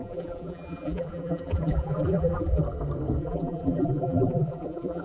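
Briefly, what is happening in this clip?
Scuba regulator breathing underwater.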